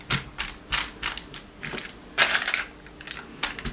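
A metal spoon turning and pushing marinated raw chicken wings around a disposable aluminium foil tray: irregular clicks and scrapes against the foil, several a second, the loudest cluster about halfway through.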